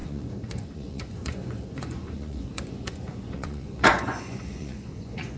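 Keys typed one at a time on a computer keyboard: sparse, irregular clicks. There is one much louder, brief noise about four seconds in.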